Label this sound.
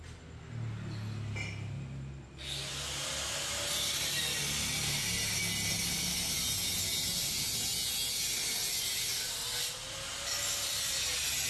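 power tool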